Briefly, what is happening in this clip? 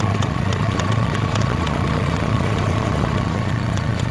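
Motorcycle engine running steadily while riding a rough gravel track, with many sharp clicks and rattles from stones and the bike throughout.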